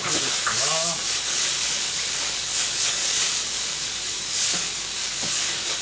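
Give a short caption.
Thin layer of liquid sizzling and bubbling in a hot nonstick frying pan on a gas burner.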